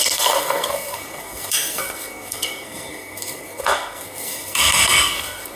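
A gloved hand mixing chunky chicken, potatoes and chana dal in an aluminium pot, with scraping against the pot's sides. A sharp metal clink comes about three and a half seconds in, and a louder clatter of a steel spoon against the pot about four and a half seconds in.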